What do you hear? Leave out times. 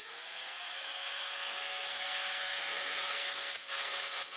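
Angle grinder dressing down fresh weld built up on a broken gear tooth, the disc grinding continuously on the metal.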